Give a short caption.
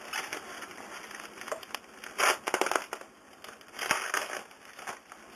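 Plastic bubble wrap crinkling and crackling as it is pulled and unwrapped by hand, in irregular bursts.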